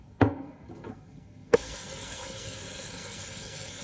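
A sharp knock, then a second knock as a kitchen tap is turned on, and water runs steadily into a sink for rinsing freshly gathered shellfish.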